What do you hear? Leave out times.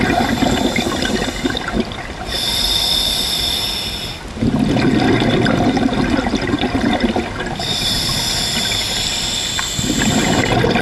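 Scuba diver breathing through an open-circuit regulator underwater: a short hiss of air on each inhalation.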